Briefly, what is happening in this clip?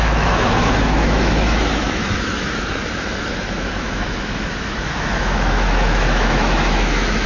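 Road traffic passing on a wet road: vehicles going by with tyre swish on the wet asphalt over a steady low rumble.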